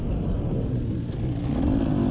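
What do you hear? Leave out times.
Two-stroke enduro motorcycle engine heard from on board, revving up and falling away again and again as the rider works the throttle over the course.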